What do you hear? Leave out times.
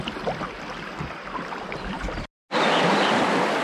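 Water lapping and splashing around a canoe on a river, with scattered light knocks and some low rumble.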